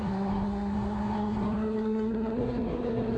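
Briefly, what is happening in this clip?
Kawasaki Z1000's inline-four engine and exhaust running at cruising speed under the rider.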